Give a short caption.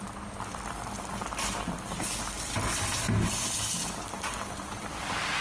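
Pot of chicken ginger soup bubbling at a simmer under a layer of pechay leaves, a steady crackling hiss.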